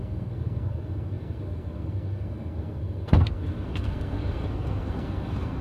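Steady low rumble of a pickup truck idling, heard from inside the cab, with a sharp click about three seconds in as the cab door is unlatched and opened, followed by a few lighter clicks.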